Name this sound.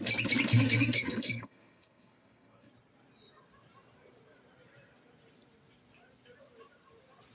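sewing machine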